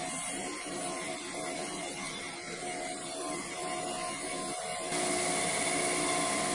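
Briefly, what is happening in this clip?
A camshaft grinder running steadily with coolant, its wheel finish-grinding a main bearing journal of a Viper V10 camshaft. A steady machine hum.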